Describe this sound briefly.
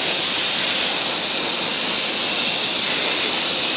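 Steady outdoor ambience: an even hiss with a stronger high band, and a few faint clicks scattered through it.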